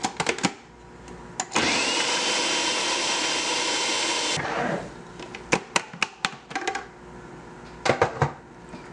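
Food processor motor grinding carrot, celery, bell and jalapeño peppers, onion and scallions into a fine mix, running for about three seconds with a whine that rises quickly to a steady pitch before it winds down. Sharp plastic clicks and knocks of the lid and pusher being handled come before and after the run.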